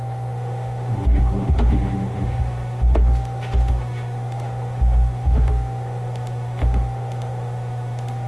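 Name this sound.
computer keyboard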